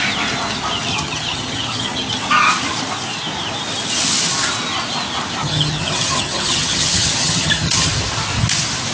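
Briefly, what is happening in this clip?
Poultry clucking from a pen, with grass rustling.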